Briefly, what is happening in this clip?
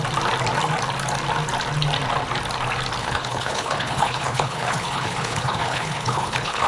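Tabletop water fountain running: a steady trickle of water spilling from pot to pot and splashing into the basin below.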